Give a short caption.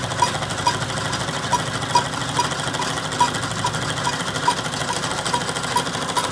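Model steam engine with two cylinders running steadily, a fast even mechanical clatter from the engine and the belt-driven line shaft and toy models it powers.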